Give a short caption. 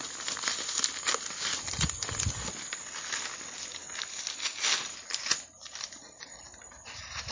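Newspaper and tissue-paper wrapping crinkling and crumpling in irregular crackles as it is pulled off a packed plant.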